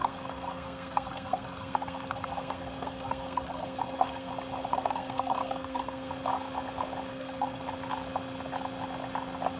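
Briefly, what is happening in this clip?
Keurig K-Elite coffee maker brewing: a steady low pump hum with light splashing as coffee streams into a glass mug.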